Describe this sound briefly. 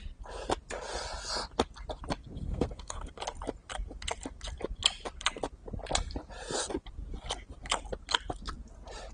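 A person chewing mouthfuls of cooked leafy greens and rice, a dense run of small wet clicks with no regular rhythm.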